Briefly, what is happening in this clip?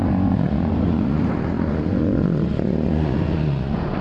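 Sport quad's engine running close and loud under way, its pitch rising and falling with the throttle.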